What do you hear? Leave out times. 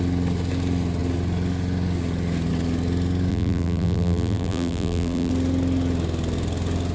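Toro 21321 mower's Briggs & Stratton 140cc single-cylinder engine running steadily while the mower cuts through deep, tall grass. Its pitch wavers slightly now and then.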